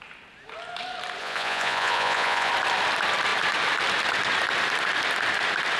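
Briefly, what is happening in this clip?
Audience applauding.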